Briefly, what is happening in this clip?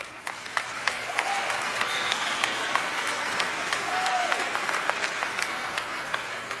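Audience applause.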